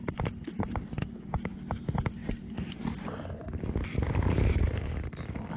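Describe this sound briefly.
Fighting and landing a barramundi from a plastic kayak: irregular knocks and scrapes against the hull and water splashing.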